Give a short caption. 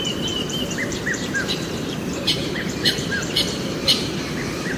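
A bird calling.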